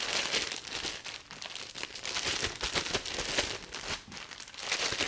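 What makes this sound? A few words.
plastic bag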